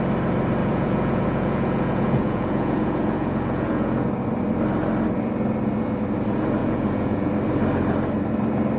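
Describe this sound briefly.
Heavy diesel engine of farm machinery running steadily at a constant speed.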